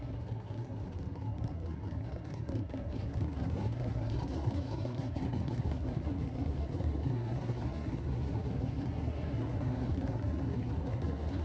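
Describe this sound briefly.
Multi-engine pulling tractor with Allison V12 aircraft engines idling with a steady deep rumble.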